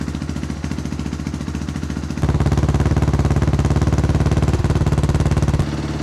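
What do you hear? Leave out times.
450 cc enduro motorcycle engine idling steadily, warmed up with the radiator at about 55–73 °C during a test of the cooling-fan thermo-switch.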